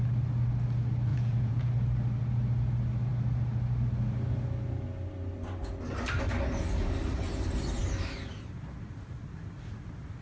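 Elevator: a steady low hum that stops about halfway through, then a clunk and the stainless-steel doors sliding open with a hiss that falls away over about two seconds.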